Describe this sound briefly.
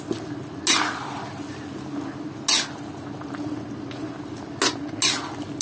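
Chinese kale and canned fish in tomato sauce simmering and sizzling steadily in an aluminium wok.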